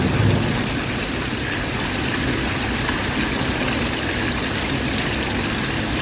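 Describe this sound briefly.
Hotpot broth at a rolling boil in a metal pot, bubbling steadily.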